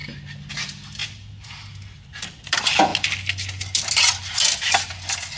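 Steel long tube header and bolts clinking and knocking against the engine as the header is held up and fitted to the cylinder head: a run of sharp metallic clinks in the second half, over a steady low hum.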